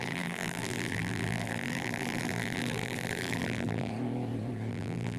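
Rally-raid car engine revving hard as the car drives through deep sand, its pitch rising and falling with the throttle, over a steady hiss.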